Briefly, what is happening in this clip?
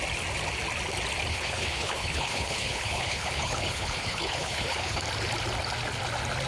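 Shallow creek running over stones and gravel riffles, a steady babbling and trickling.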